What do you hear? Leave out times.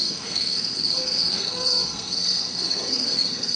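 Crickets chirping in a steady, rapid pulse.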